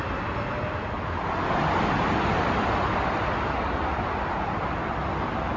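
AREX airport railroad train pulling out of the station, a steady rumble and rushing noise that swells about two seconds in and then slowly eases.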